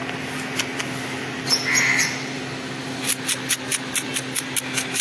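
A cat gives a brief, faint mew about two seconds in, over a steady low hum. Near the end comes a quick, even run of about ten light clicks, some five a second.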